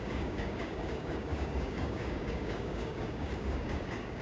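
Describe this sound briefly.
New York City R160 subway train running past along the platform on the Culver express.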